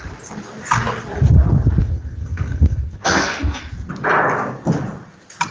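Handling noise close to a microphone: a cluster of low thumps and knocks about one and a half seconds in, then two short bursts of rustling near the end.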